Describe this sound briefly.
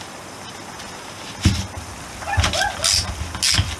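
A few light metal clicks.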